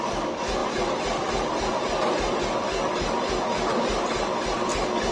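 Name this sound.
engine starter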